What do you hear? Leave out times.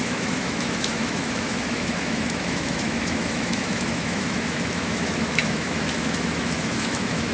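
Heavy rain pouring down onto a concrete platform: a steady hiss of rainfall with scattered single drop taps.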